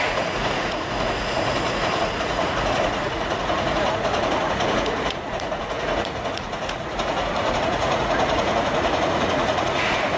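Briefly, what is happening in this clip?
Half-scale Case steam traction engine pulling a weight-transfer sled under load, its exhaust chuffing steadily.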